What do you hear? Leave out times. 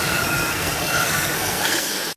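Table saw cutting a pine board: a loud, steady cutting noise with a whine that wavers in pitch.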